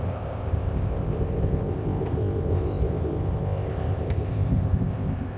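EMD switcher locomotives' diesel engines running as the pair pulls a string of tank cars slowly along. About a second in, the deep engine rumble swells with a rising whine; after about four seconds it eases back.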